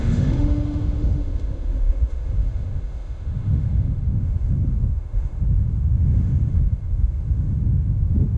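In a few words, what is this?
RC airplane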